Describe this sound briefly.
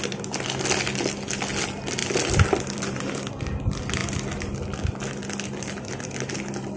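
Clear plastic bag crinkling and rustling as it is handled and pulled off a mixer grinder's motor base, with a steady low hum underneath.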